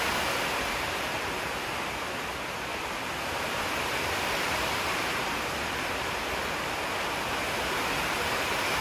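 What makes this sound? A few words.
noise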